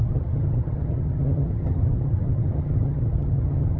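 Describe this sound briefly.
Lorry engine and tyre noise heard inside the cab while cruising at about 85 km/h: a steady low drone.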